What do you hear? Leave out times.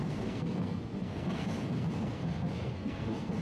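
Freight train passing at speed.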